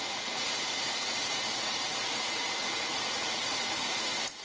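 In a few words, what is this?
hammer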